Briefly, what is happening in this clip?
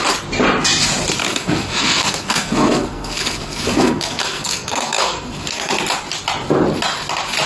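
Plastic packing film crinkling and rustling in quick, irregular crackles as hands handle a wrapped machine and its foam packing blocks.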